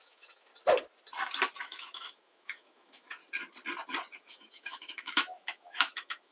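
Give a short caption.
Scissors snipping through printed fabric, trimming the excess cloth from a wire lantern frame: a quick run of short crisp snips with the cloth rustling.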